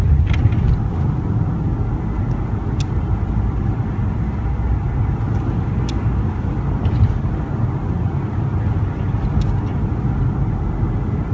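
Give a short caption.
A car driving steadily along a road: a low, steady engine and road rumble, with a few light ticks now and then.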